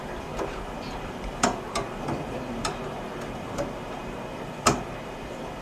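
Scattered small clicks and taps from film negatives and enlarger parts being handled, irregularly spaced, the sharpest about four and a half seconds in, over a faint room hiss.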